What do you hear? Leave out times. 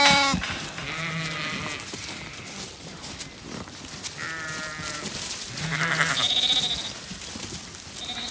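Zwartbles sheep bleating again and again.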